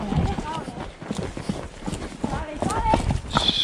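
Several horses' hooves clip-clopping as they walk down a stony dirt trail, the filming rider's own horse loudest. A short, high, falling whistle comes near the end.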